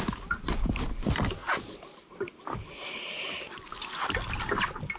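Handling noises on an inflatable paddle board: a run of knocks and bumps as a large yellowtail is hauled onto the board and the camera is grabbed. The middle is quieter, and a rustling, sloshing noise builds near the end.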